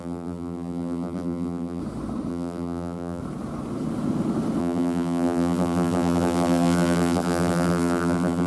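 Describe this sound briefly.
Diesel engine of a loaded Hino dump truck pulling up a dirt track.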